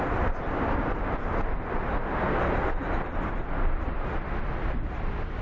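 Strong wind buffeting the camcorder's microphone: a loud, steady rumbling roar that swells a little about half a second in.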